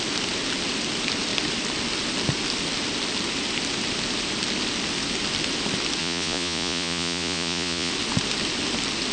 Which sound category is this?
Soundscapes > Nature